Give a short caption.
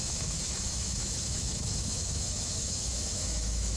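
A steady high-pitched hiss.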